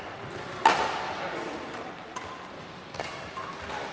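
Badminton rackets striking a shuttlecock during a rally, sharp pings that echo in a large hall. The loudest hit comes about a second in, with further hits a little past halfway and after.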